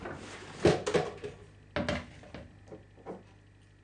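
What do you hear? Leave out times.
Clatter and knocks of bowls and kitchenware being handled on a kitchen counter, in short scattered bursts, among a woman's talk.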